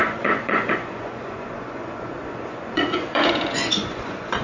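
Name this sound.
knife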